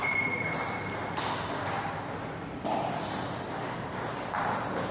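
A table tennis ball knocking on the table and paddle as play is set up and a serve begins: four or five separate sharp clicks, a second or more apart.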